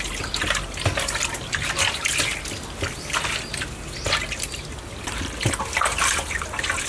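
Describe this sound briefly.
Hands sloshing and splashing water in a large aluminium basin while washing raw meat, with scattered splashes and drips throughout.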